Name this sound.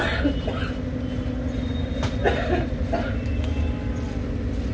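engine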